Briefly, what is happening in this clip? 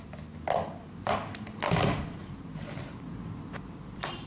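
Homemade slime, made with glue and boric acid, being squeezed and pressed by hand. It gives off short, sharp pops and clicks at irregular intervals as trapped air bursts.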